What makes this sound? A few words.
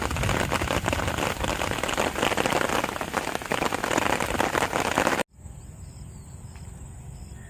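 rain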